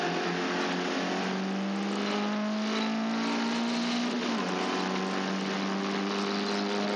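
Caterham race car engine heard onboard, pulling steadily up through the revs. An upshift about four and a half seconds in drops the pitch, then it climbs again, over a rush of wind and road noise.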